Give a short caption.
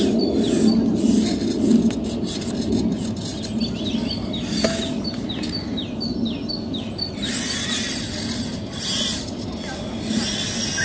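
The small electric drive and lift motors and gearboxes of a Bruder CAT compact loader model whine and squeal as it drives and works its bucket in sand. The whine wavers in pitch and starts and stops again and again.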